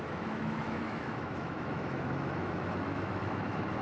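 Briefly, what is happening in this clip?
Steady engine and road noise heard from inside a moving bus's cabin.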